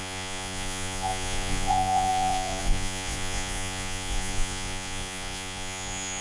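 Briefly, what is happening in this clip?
Several birds calling over a steady faint hiss.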